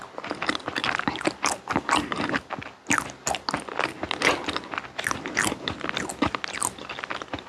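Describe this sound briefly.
Close-miked chewing of soft chocolate layer cake.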